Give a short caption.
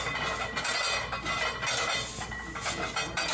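Metal weight plates and barbells clanking and clinking in a busy weight room, a dense, irregular run of knocks and clinks, with a faint steady high tone underneath.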